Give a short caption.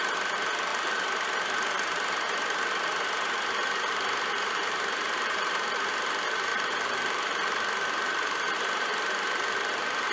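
Film projector running steadily, its mechanism making an even whirring noise with a steady high whine.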